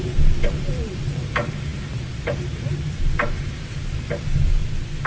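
Sharp, evenly spaced ticks, about one a second (seven in all), like a clock ticking, over a steady low rumble.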